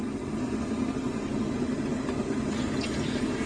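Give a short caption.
Water running from the push tap of a plastic water jar into a steel vessel, splashing steadily as it fills. A steady low engine hum runs underneath.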